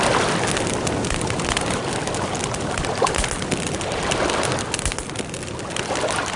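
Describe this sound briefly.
Wood campfire crackling and popping.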